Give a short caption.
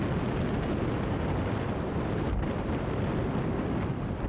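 Wind buffeting the camera's microphone on a fast mountain-bike descent, with the tyres rumbling over a dirt trail. It is a steady loud rush with no break.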